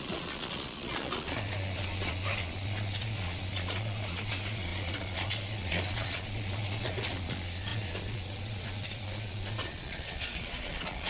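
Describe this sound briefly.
Automated motor-housing assembly machine running: pneumatic hiss and rapid clicks of actuators. A low electrical buzz switches on and off several times.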